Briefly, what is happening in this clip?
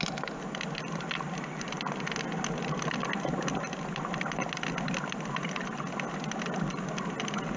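Underwater crackle: many irregular sharp clicks, like typing, heard through a submerged camera.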